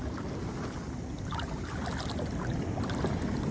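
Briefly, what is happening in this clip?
Water lapping against a kayak's hull as it glides over calm sea.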